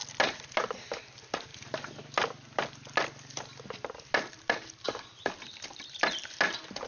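A wooden pestle pounding in a mortar: about fifteen sharp, uneven knocks, roughly two a second.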